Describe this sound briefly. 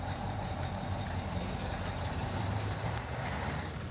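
Old Mack fire engine's engine running steadily as the truck pulls slowly away.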